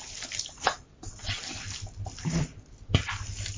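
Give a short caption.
A bare hand squishing and kneading marinated chicken pieces into cornflour and rice flour in a stainless steel bowl: irregular wet squelching strokes, with short clicks against the steel. This is the flour coating being worked in before frying chicken 65.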